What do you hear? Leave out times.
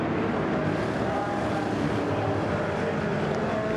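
A pack of short-track racing pickup trucks' engines running at speed around the oval, several engine notes overlapping in a steady, loud drone.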